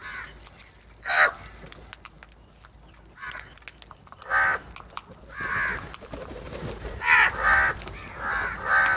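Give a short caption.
A flock of house crows cawing, many short harsh calls overlapping in quick succession.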